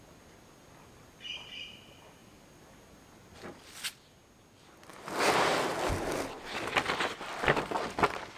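A short bird call about a second in. Then, from about five seconds in, loud crinkling and rustling of a paper map being unfolded and handled.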